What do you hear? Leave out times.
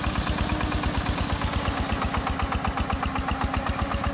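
Single-cylinder diesel engine of a công nông three-wheeled farm truck running with an even, rapid beat.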